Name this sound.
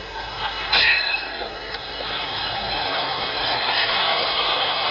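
boxing bell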